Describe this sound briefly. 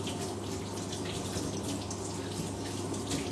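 Kitchen tap running steadily into the sink while hands rinse something under the stream.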